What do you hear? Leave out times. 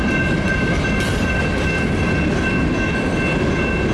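Freight cars rolling through a road crossing with a continuous rumble and clickety-clack of wheels over the rail joints, the crossing bell ringing steadily.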